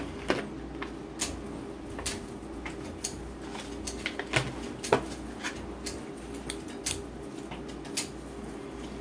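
Scattered sharp clicks and snips of metal surgical instruments and gauze being handled at the bedside, irregular and light, over a steady low hum.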